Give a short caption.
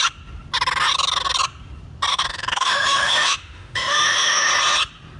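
Coon Toonz acrylic double-reed raccoon squaller blown at the high-pitched end of its range, imitating raccoons. It starts with a couple of short chattering notes.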